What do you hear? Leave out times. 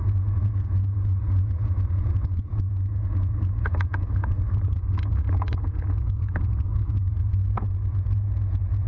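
Wind rumbling on the camera's microphone with tyre noise from a road bike rolling downhill and slowing.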